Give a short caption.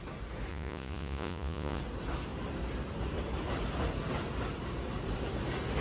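NYC subway 1 train of R62A cars running past along an elevated platform, a steady loud rumble and clatter of steel wheels on the rails.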